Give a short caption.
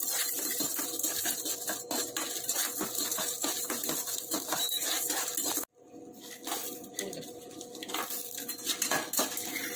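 A metal slotted spoon stirring and scraping in a nonstick kadai, with dry lentils and chillies rattling as they roast: a continuous run of clinks and scrapes over a steady hum.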